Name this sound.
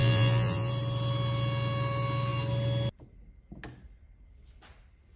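table saw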